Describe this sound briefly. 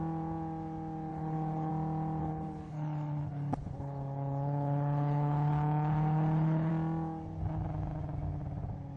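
Exhaust note of a 1983 Toyota AE86 Sprinter Trueno running a swapped-in AE111 20-valve 4A-GE four-cylinder through an RS Harada single-tail muffler, recorded at the rear bumper.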